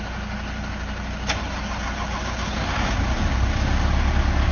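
Heavy tanker truck's diesel engine running at a low, steady idle, its low rumble growing louder about three seconds in as the truck pulls forward. A single sharp click about one and a half seconds in.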